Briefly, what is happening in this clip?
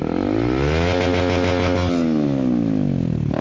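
Honda CB150R's single-cylinder engine, stock, revved through an aftermarket Scorpion Rainbow full-stainless exhaust.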